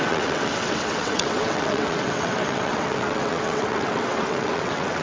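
Jet engines of an Airbus A321 airliner on landing, a steady rush of engine noise with a steady droning tone running through it.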